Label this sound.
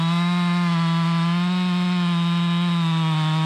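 chainsaw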